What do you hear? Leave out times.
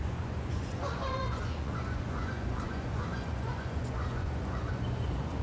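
Geese honking in a series of short calls.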